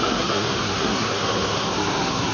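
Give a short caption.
Steady, unchanging rush of water being let through a river dam, with a faint even hum under it.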